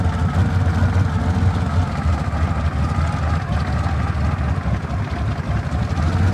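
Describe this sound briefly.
Kamov Ka-26's two Vedeneyev M14V-26 nine-cylinder radial piston engines running.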